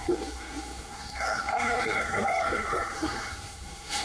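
A rooster crowing once in the background: one long call of about two seconds that starts a bit over a second in and drops slightly at the end. A few short taps of a marker on a whiteboard come with it.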